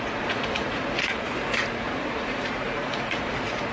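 A few small plastic clicks and taps as a brow pencil and its packaging are handled in the hands, the loudest a quick pair about a second in and another just after, over a steady low hum.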